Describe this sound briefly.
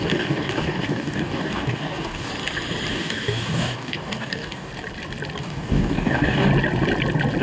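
Underwater sound through a camera housing.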